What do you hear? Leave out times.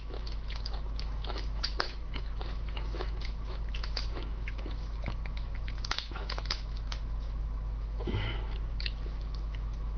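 Close-miked crackling and clicking of a large prawn's shell being cracked and peeled off by hand, in many short, irregular snaps.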